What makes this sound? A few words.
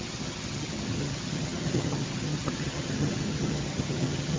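rumble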